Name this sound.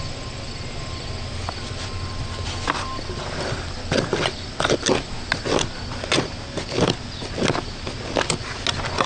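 trowel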